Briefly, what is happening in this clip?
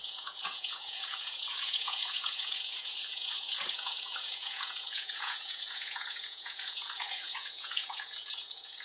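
Battered cod pieces deep-frying in hot oil in a stainless wok: a steady sizzling hiss with scattered crackles and pops as the golden, fully fried pieces are lifted out with a wire strainer.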